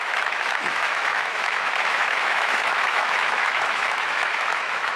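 Large audience applauding, a dense, steady spread of many hands clapping.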